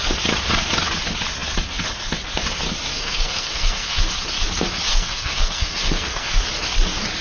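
Cloth pad rubbing Danish oil into a wooden workbench top: a soft rubbing swish in quick back-and-forth strokes.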